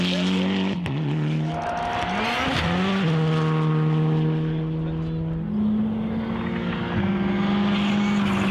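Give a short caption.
Škoda Fabia R5 rally cars passing one after another on a special stage, their 1.6-litre turbocharged four-cylinder engines revving hard. The engine pitch climbs and drops again and again with quick gear changes, with a few stretches held at steady revs.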